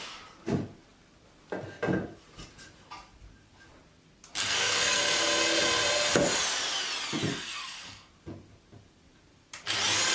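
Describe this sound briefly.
Electric drill boring into wooden floorboards.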